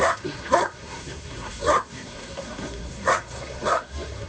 Sound effects > Animals
There was an angry dog barking in the street, voices can be heard in the background